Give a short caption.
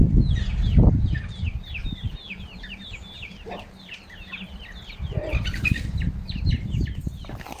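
Chickens clucking in long, quick runs.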